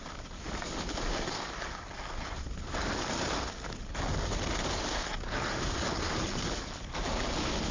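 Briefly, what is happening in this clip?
Wind rushing over a GoPro's microphone at skiing speed, with skis hissing and scraping on groomed snow through a run of turns.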